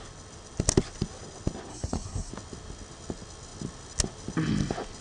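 Computer mouse clicking: a few scattered sharp clicks, the sharpest about a second in and about four seconds in.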